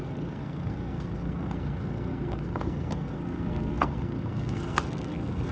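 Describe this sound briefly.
Steady low drone of a boat engine running.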